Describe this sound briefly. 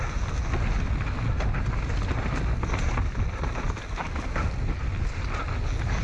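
Mountain bike riding fast down a dirt and stone singletrack: tyres rolling over the ground with knocks and rattles over bumps, and wind rushing over the microphone.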